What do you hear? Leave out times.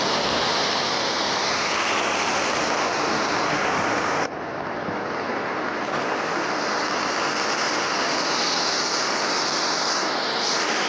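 Homemade hybrid rocket engine firing, with oxygen from a blowtorch line feeding the burning fuel: a loud, steady hissing rush of flame from the nozzle.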